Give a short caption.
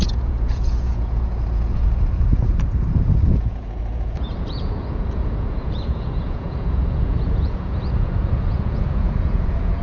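Steady low outdoor rumble.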